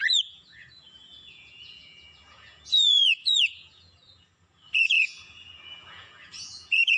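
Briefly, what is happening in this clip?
Oriental magpie-robin (kacer) singing.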